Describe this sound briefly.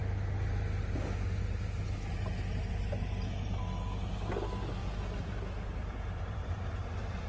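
Heavy diesel earthmoving machinery running steadily, a deep engine drone that holds through the whole stretch.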